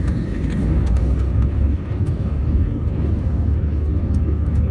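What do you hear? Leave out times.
Airbus A321 cabin noise heard from a window seat over the wing while taxiing: steady jet-engine rumble with the roll of the wheels on the taxiway.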